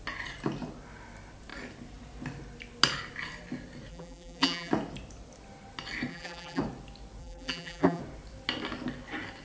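Cutlery and dishes clinking: scattered light clicks and knocks, roughly one every second or so.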